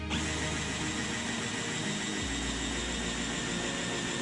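Cordless drill running a step drill bit through the plastic keel of a canoe, a steady whine with a brief stop and restart just after it begins. The step bit is a bit dull.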